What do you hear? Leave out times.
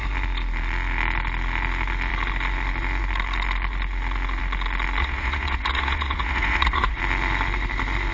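Harley-Davidson Wide Glide's air-cooled V-twin engine running steadily at road speed, under heavy wind rush on the handlebar camera's microphone.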